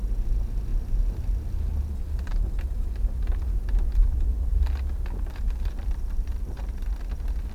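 Car driving slowly, its engine and tyres making a steady low rumble heard from inside the cabin, with scattered light ticks and clicks from about one and a half seconds in.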